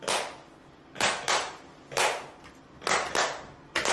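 Hand claps: about six single sharp claps at uneven spacing, some in quick pairs, each with a short ring in a small room.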